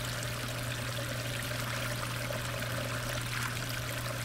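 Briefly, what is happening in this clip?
Steady rush of flowing pond water picked up by a submerged camera, with a constant low hum underneath.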